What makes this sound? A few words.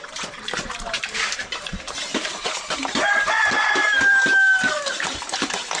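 rooster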